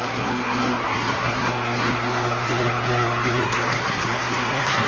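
Automatic wire stripping machine running: a steady motor hum with a higher tone pulsing about twice a second, which drops out briefly about three and a half seconds in.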